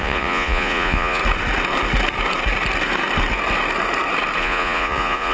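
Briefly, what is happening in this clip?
Steel ball-bearing wheels of a downhill gravity cart rolling fast over wet asphalt: a loud, steady rolling rumble with a hiss, and wind buffeting the camera's microphone.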